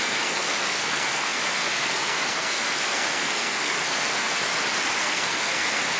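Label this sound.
rain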